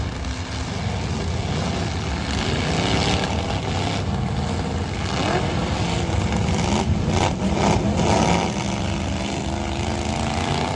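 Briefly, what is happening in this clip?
Many pickup truck engines revving and racing at once in a demolition derby, their pitch rising and falling over one another. Now and then a sharp bang as the trucks ram each other.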